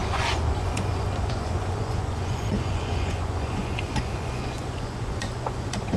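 Screwdriver turning a brass terminal screw on a 240 V NEMA 6-20 outlet held in the hand: a few faint, scattered clicks over a low steady hum.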